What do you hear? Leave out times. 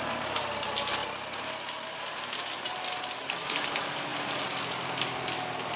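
A 1951 International Harvester McCormick W-4 tractor's four-cylinder gasoline engine running at low speed as it drives over brush, with sharp cracks of twigs and branches snapping under the tyres. It grows slightly fainter as the tractor pulls away.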